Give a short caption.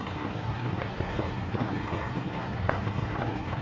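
Steady rushing noise of running water.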